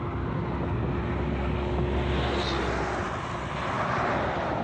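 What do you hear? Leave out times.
Road noise from a moving bicycle on a highway shoulder: wind on the microphone and motor traffic.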